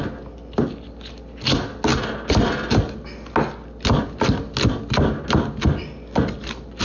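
Kitchen knife chopping leafy greens on a cutting board: a run of sharp, uneven knocks of the blade on the board, about two a second.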